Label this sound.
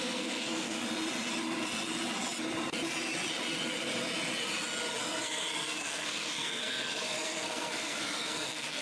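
jointer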